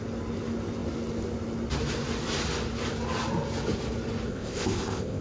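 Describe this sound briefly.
Milk simmering and reducing in a wide pan, with a steady low hum underneath.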